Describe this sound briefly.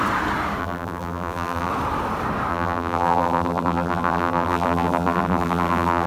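Motor vehicle noise: a steady rushing with a low rumble underneath, swelling and fading several times.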